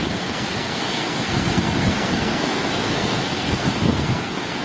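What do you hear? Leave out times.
Wind buffeting the microphone in uneven gusts, over a steady hiss of lake waves breaking on the beach.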